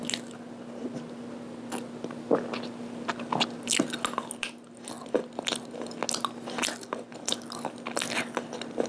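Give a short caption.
Close-up crunching and chewing of hard baked-clay pieces: many sharp, irregular cracks as the pieces break between the teeth, over a faint steady low hum.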